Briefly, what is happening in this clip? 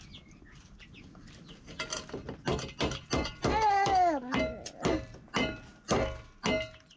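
A chicken clucking in a rapid run of sharp calls.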